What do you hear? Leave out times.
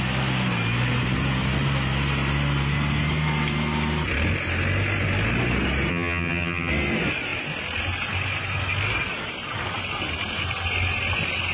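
Farm tractor engine running steadily.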